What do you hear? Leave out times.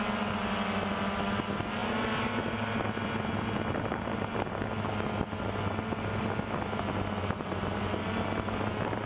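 DJI Phantom quadcopter's motors and propellers buzzing steadily, picked up by the camera on the drone itself.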